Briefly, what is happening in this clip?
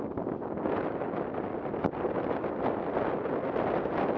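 Wind rushing over the microphone of a moving motorcycle.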